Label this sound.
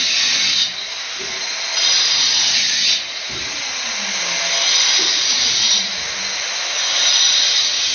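angle grinder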